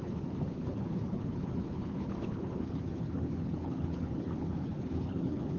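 A steady low rumble with no clear beat or break.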